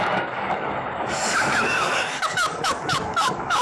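Loud rumbling thunder from a close lightning strike. In the second half, a quick run of about eight short, high-pitched, falling cries sounds over it.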